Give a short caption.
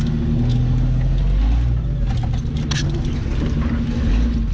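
Jeep Cherokee XJ engine running steadily at low revs, heard from inside the cab as it creeps over rough dirt, with a few sharp clicks and rattles from the vehicle.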